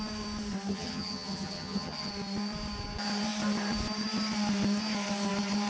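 Electric random orbital sander running and sanding pine boards: a steady motor hum with a high whine over it. The sound gets louder and rougher about three seconds in.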